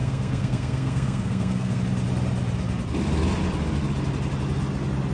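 SCAT hovercraft's small engine idling steadily, just started after sitting for a couple of months on old fuel.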